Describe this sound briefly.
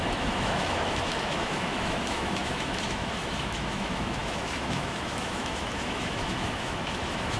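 Heavy rain falling on a wet tiled patio and its puddles: a steady hiss with many small, sharp drop splashes close by, over a low rumble.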